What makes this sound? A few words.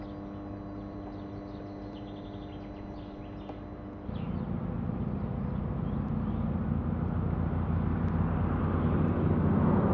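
vehicle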